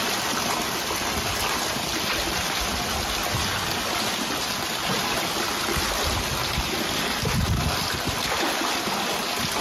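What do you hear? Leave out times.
Steady rush and splash of water from a hose jet pouring into a pool.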